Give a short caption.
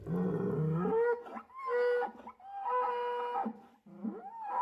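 A big bull bellowing repeatedly: two deep bellows.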